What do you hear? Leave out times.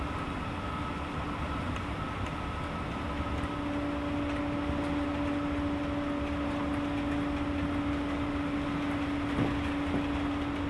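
Keisei 3000 series electric train running at a steady speed, heard from inside the car: a constant rolling rumble with a steady whine from the Toyo IGBT-VVVF traction motors and TD-drive gearing.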